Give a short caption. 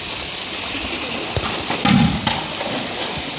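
Polar bear splashing in a pool while playing with a ball.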